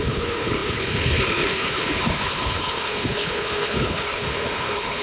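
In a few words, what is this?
power saw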